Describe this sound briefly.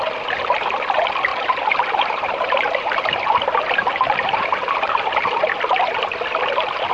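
Shallow stream flowing over rocks, a steady gentle rush of water with many small trickling splashes.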